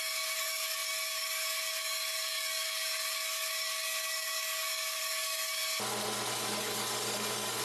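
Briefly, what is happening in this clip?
Metal lathe running steadily while its tool bit turns grade 5 titanium under coolant: a loud, even whine made of several fixed tones.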